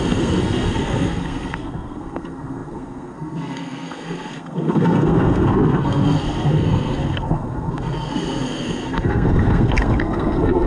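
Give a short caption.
Scuba regulator breathing heard underwater.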